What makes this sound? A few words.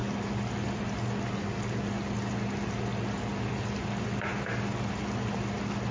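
frying pan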